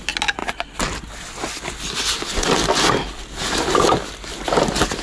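Handling and rustling of a fabric bag while gear is packed away, with a few sharp clicks near the start and then irregular rustling bursts.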